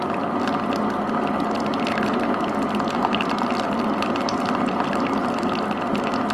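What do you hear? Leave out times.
Ninja DualBrew Pro's hot-water line dispensing boiling-setting water into a glass mug: a steady hiss of pouring, bubbling water with small crackles.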